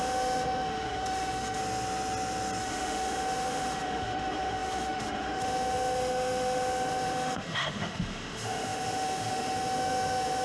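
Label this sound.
exhaust fan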